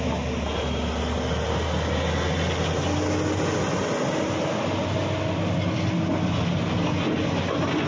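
JCB tracked excavator's diesel engine running steadily under load, with a steady hydraulic whine as its crusher bucket works stone, and crushed stone rattling out of the bucket near the end.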